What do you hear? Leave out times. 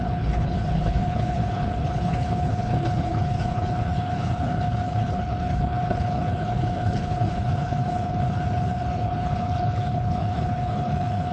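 Bombardier T1 subway train running along a station platform and slowing, its wheels and running gear giving a steady rumble under a constant whine.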